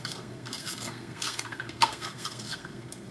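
Light clicks and rubbing of a hard plastic toy pickup body being handled and turned in the hands, with a faint steady hum beneath.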